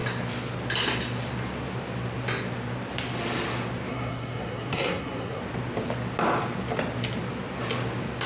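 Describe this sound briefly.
Aluminium injection-mould halves and quick-grip bar clamps handled on a wooden tabletop: a series of clinks, clicks and knocks as the mould is put together and clamped shut.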